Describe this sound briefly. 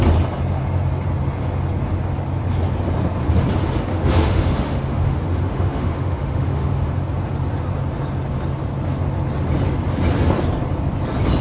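Ride noise inside the upper deck of a Scania N94UD double-decker bus at speed: the steady drone of its diesel engine with road noise and a few knocks from the body.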